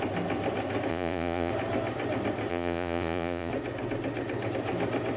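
Messina portable electric sewing machine running steadily, its needle stitching with a fast, even clatter through a very thick stack of eight heavy canvas and denim layers plus two cotton layers. It runs smoothly, without jamming or labouring.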